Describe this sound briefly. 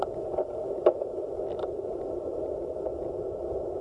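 Steady rushing wind and tyre noise from a road bike riding fast, picked up muffled by a handlebar-mounted action camera. Sharp clicks and knocks cut through it.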